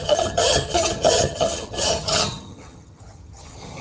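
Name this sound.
frame saw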